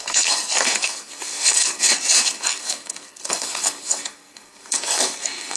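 Paper rustling and sliding in several short bursts as hands handle aged paper tags and envelope pockets in a junk journal.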